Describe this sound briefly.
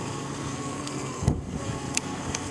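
Small outboard motor on the boat's stern running steadily at low revs.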